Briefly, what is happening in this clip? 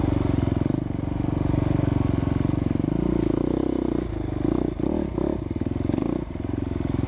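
Husqvarna FE350 single-cylinder four-stroke dirt bike engine running under load.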